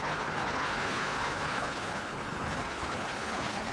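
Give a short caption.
Steady rush of a shallow river running over stones, with road traffic swelling and fading past now and then.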